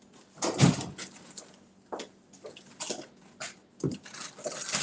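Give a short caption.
Household handling noises in a kitchen: scattered knocks, clicks and rustling.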